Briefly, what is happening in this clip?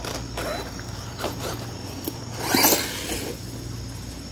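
Electric RC monster truck driving in short runs: bursts of motor whir and tyres scrabbling over pavement and grass.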